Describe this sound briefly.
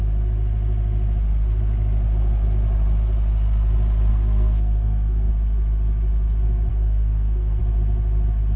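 John Deere 50G compact excavator's diesel engine running steadily, a deep even rumble with a constant pitch.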